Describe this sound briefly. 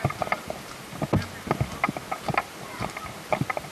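Irregular footsteps crunching fallen leaves and twigs on a debris-covered path.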